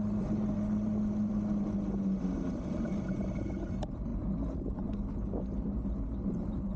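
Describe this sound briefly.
Fat-tyre bike riding along pavement: a steady low hum that drifts up and down in pitch with speed, over a constant wind rumble on the microphone.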